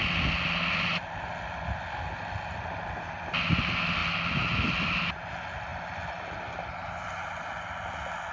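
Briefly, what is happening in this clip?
Tractor engine running steadily while it pulls a working small square baler through the hay, with wind buffeting the microphone.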